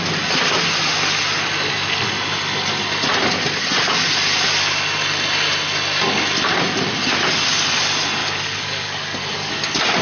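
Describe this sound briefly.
Coffee bean granule packing machine running, with a steady motor hum.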